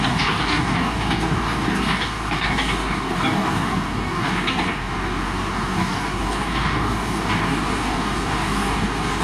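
LiuGong motor grader's diesel engine running steadily as the machine drives forward with its blade down through loose gravel road base, with irregular crunches and clatters of stones under the blade and tyres.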